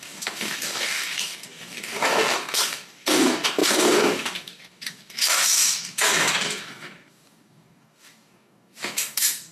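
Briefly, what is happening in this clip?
Handling noise from dry-fire practice: a pistol and an AR-type carbine being manipulated, with magazines and nylon chest-rig gear clacking and rustling. It comes in clusters of short bursts.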